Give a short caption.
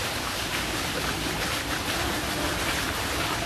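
Running water: a steady, even rushing hiss.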